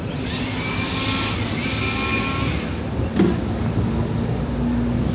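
Downtown city traffic: a steady low rumble with a vehicle swelling past and fading from about half a second to two and a half seconds in, and a single short thud about three seconds in.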